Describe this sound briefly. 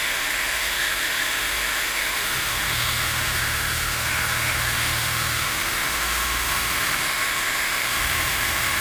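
Multilaser 12 V portable mini air compressor running steadily, its small motor and pump whirring at an even pitch as it pumps air into a car tyre that is well below pressure.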